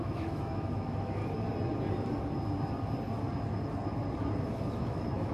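Steady background hum and rumble of an indoor shopping-mall concourse, with no single event standing out.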